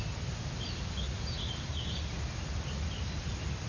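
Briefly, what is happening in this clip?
Outdoor riverbank ambience: small birds chirping in short, scattered calls over a steady low rumble, with a faint, even high insect drone.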